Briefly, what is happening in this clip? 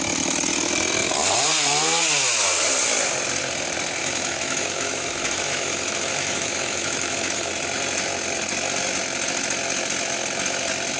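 Tanaka ECV-5501 two-stroke chainsaw pull-started and catching at once.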